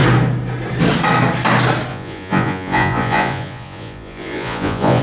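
Camp stretcher being put together: the metal frame bars click and knock several times as the canvas bed is pulled over an end bar and tensioned, with the rustle of the heavy fabric between the knocks.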